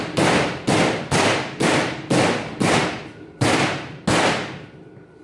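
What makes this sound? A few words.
metal cabinet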